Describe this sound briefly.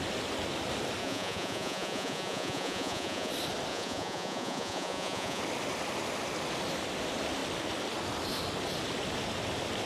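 Small river rapids rushing steadily over rocks, an even wash of white water.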